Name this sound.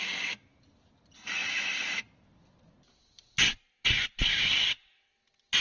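aerosol spray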